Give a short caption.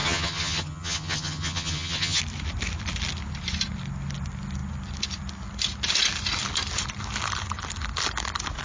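Metal frame tubes of a golf practice net clinking and clattering against each other as they are handled, with the crinkle of their plastic bags. A steady low hum runs underneath.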